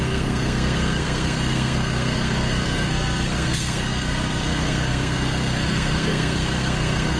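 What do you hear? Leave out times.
Small gasoline pony motor on an RGN lowboy's gooseneck, the engine that drives the trailer's hydraulics, running steadily.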